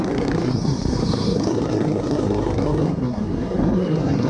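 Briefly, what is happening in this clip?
Go-kart engine at racing speed, heard from the driver's seat. The engine pitch climbs as it revs out along the straights and falls away when it slows for the corners, over and over.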